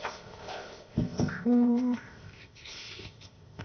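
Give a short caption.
Paper rustling and light taps as stickers are pressed down and a sticker book's pages are flipped and handled on a tabletop.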